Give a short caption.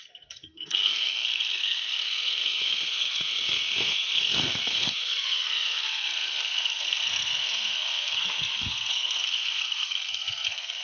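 Rattling and clacking.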